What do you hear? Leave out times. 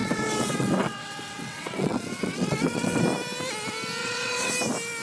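Traxxas Jato RC truck's small nitro engine revving as the truck is driven, its whine rising and falling in pitch with the throttle.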